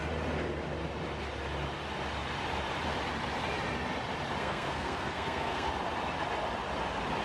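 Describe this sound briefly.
An express train passing at speed behind a WDM3A diesel locomotive.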